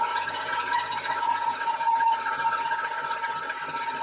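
KitchenAid stand mixer running at a steady speed, its beater mixing butter and cream cheese in a stainless steel bowl, with a steady motor whine.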